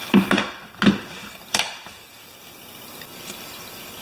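Four sharp clicks and knocks in the first two seconds, then quiet: a screwdriver and a plastic multimeter case being handled and set down on a workbench just after the meter's back is screwed shut.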